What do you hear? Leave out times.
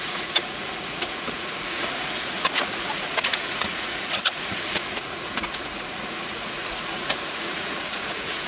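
Yakisoba noodles, pork and vegetables sizzling steadily as they are stir-fried in a metal pan, with frequent clicks and scrapes of a turner and chopsticks against the pan.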